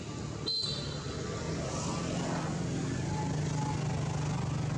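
Steady low rumble of a motor vehicle engine running nearby, with a continuous hum and road noise.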